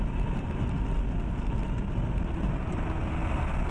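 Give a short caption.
Steady road and engine noise of a car driving at highway speed, heard from inside the car.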